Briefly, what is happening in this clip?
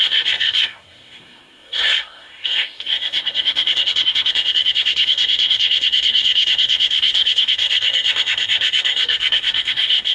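Small hand file rasping across a Burmese blackwood grip blank in quick, even back-and-forth strokes.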